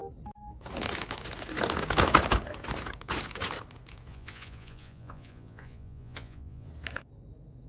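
Plastic piping bag crinkling loudly as it is filled with blue macaron batter and twisted shut, then a few lighter crinkles and ticks that stop about three-quarters of the way through.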